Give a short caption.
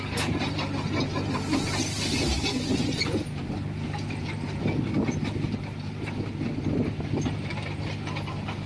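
Komatsu bulldozer's diesel engine running steadily, with irregular knocks and clanks over it.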